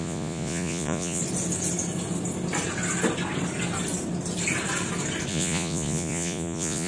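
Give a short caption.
Pot of rice and water heating on the stove, giving a steady low hiss with faint bubbling and a few small ticks.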